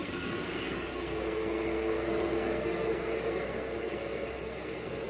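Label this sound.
truck engine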